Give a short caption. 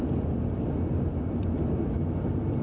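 Steady roar of engine and airflow noise inside an airliner's passenger cabin, deep and even, with a faint steady high whine above it.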